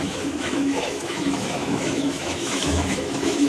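A bird cooing over and over in low, short phrases.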